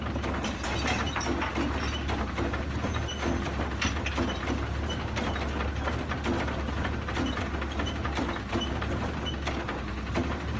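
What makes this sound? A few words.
garbage truck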